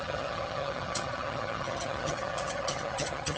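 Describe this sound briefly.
Stick arc welding with 316 stainless rods: over a steady hum, the electrode is struck against thin-walled stainless box section.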